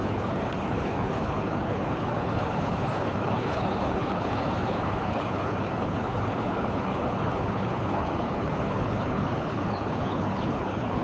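Steady, even hum of distant city road traffic blended together, heard from high above the streets.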